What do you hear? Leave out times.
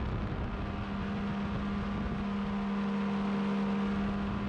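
Tandem paramotor trike's engine and propeller running hard through the takeoff run and climb-out, a steady loud drone with wind rushing on the microphone.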